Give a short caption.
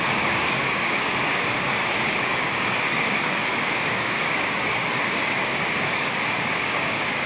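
Small woodland stream rushing steadily over stones, a constant wash of water that eases slightly as it goes on.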